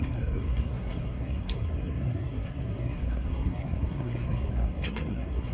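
Steady low rumble of an N700S Shinkansen train running, heard inside the passenger car, with a couple of faint clicks.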